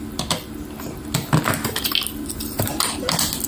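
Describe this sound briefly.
Handling noise from an electric rotary tool, its cable and flexible shaft being moved about in and against its hard plastic carry case.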